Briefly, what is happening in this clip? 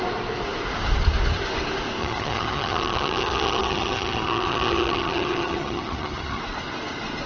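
Electric commuter train rolling slowly past.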